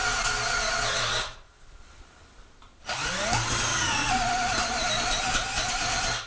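SnapFresh 20V cordless drill in low gear (speed 1), boring into a wooden beam with a 1-inch spade bit. The motor whines steadily, stops about one and a half seconds in, then starts again with a rising whine as it spins up. It runs under load until just before the end.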